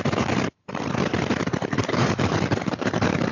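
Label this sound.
microphone noise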